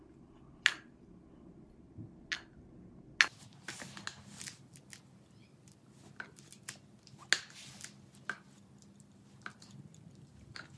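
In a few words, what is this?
paint tin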